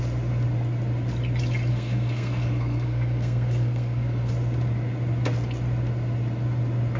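Keurig coffee maker brewing: a steady low pump hum with liquid running, and a few small clicks.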